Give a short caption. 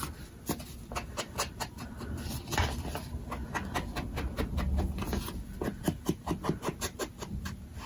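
Foam ink-blending tool dabbed along the edges of a paper tag and tapped on an ink pad, making faint quick taps and scuffs.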